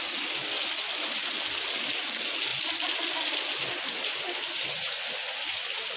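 Steady sound of running water trickling, with faint steps on the wet trail now and then.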